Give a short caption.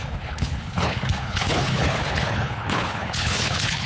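Black-powder rifle-muskets firing blanks in a ragged, continuous battle volley.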